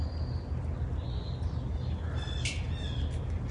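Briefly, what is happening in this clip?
Wild birds chirping and singing, with many short, overlapping phrases of quick high notes, over a steady low background rumble.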